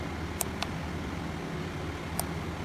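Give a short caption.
Short, sharp clicks of a Bushnell trail camera's keypad buttons, pressed now and then while stepping through the clock setting.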